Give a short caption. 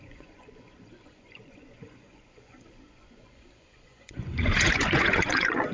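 Scuba diver breathing through a regulator, recorded underwater.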